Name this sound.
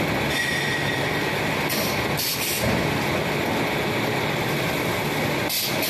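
injection moulding machine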